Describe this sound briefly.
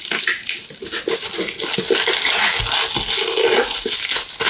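Plastic wrapping crinkling and rustling as it is handled and pulled off a clay teapot: a dense, irregular run of crackles.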